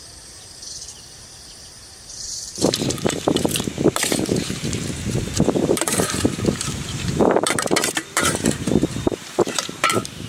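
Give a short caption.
Metal spoon scraping and clinking against a stainless steel pot as a wet, chunky crab salad is scooped and tipped out.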